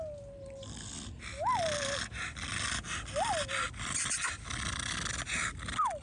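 Dog whining four times, each a short whimper that rises and then falls in pitch, over a steady hiss that fills most of the stretch.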